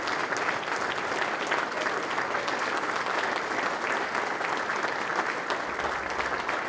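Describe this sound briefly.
Crowd applauding.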